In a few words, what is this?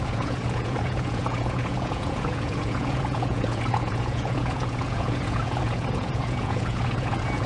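ambient noise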